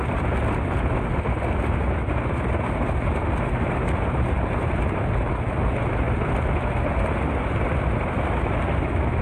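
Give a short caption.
Speedboat running flat out on a river: a steady, unbroken noise of its engines and hull on the water, with wind buffeting the phone's microphone.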